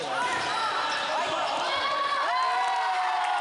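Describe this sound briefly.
Voices shouting and cheering, echoing in an indoor sports hall during a youth futsal match.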